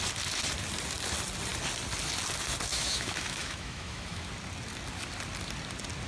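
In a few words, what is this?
leaf litter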